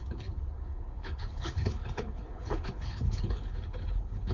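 Small scrapes and light metal clicks of gloved hands working a bolt into the actuator mounting of a turbocharger, over a steady low rumble.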